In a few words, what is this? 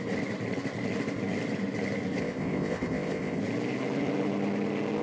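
car engine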